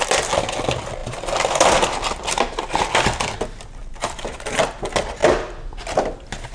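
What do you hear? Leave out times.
Clear plastic blister pack of an action figure being pulled open by hand: crinkling and crackling plastic with scattered sharp snaps.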